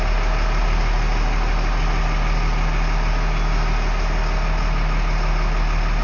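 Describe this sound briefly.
LMTV military truck's diesel engine running steadily, growing slightly fainter as the truck pulls out through the shop door.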